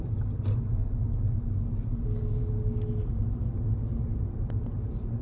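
Steady low road and engine rumble of a car driving at speed, heard inside the cabin. A thin steady tone sounds for about a second, starting about one and a half seconds in, and there are a few light clicks.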